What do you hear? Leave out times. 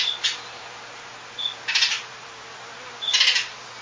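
Orioles calling.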